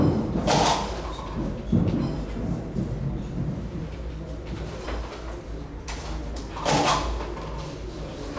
Poznan, Lazarz district, main post office - waiting room of a customs office
a few business customers clearing customs and picking up their parcels. clerk stamping documents. very intriguing sounds of scanning/sorting machinery and conversations coming from a room with no access behind a wall.